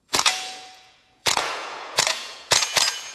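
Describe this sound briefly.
Tippmann M4 Micro Elite .22 LR semi-automatic AR-style pistol firing standard-velocity rounds.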